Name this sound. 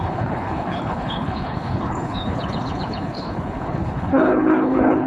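train horn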